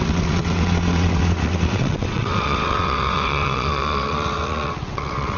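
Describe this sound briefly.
Motorcycle engine running under way, with wind rushing over the microphone.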